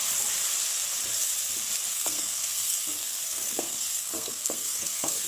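Freshly added chopped onions sizzling in hot oil, a steady frying hiss as they cook toward light brown. A wooden spatula stirs them, with a few light scrapes in the second half.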